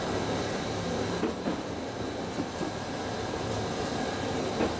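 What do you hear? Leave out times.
Tokyu Setagaya Line 300-series tram running along the track, heard from inside the cab: steady wheel-on-rail rumble with a few sharp clicks.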